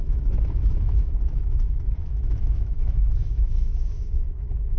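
A Jeep rolling along a dirt road, heard from inside the cabin: a steady low rumble of tyres and road noise.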